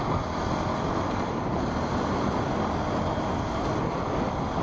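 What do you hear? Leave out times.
Enduro motorcycle engine running hard as the bike is ridden at speed.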